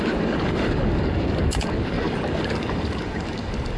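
Steady wind and sea noise around a small open fishing boat on the water, with a brief high hiss about one and a half seconds in.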